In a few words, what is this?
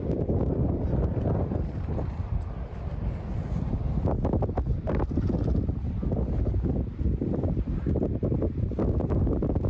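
wind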